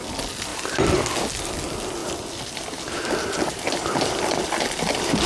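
Pressed potatoes being stirred with warm milk in a stainless steel bowl. A single sharp knock comes about a second in; from about four seconds on, the spoon scrapes and clicks against the bowl more and more often.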